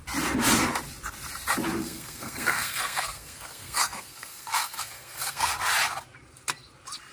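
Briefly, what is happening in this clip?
A wet cloth rubbing and scrubbing the glass of a dirty mirror in irregular strokes, with some splashing of water.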